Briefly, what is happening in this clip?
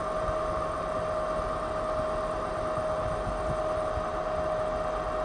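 Brazing torch flame burning steadily: a constant hiss with a steady hum.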